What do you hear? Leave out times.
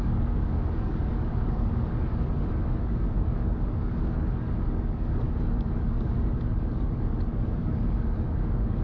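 Car driving at motorway speed: a steady rumble of tyres on the road and engine noise, with a low even hum.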